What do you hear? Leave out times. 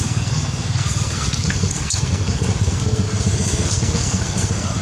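Small motorcycle engine idling steadily nearby.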